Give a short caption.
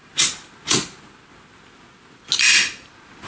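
A handheld cigarette lighter being worked to light a cigarette.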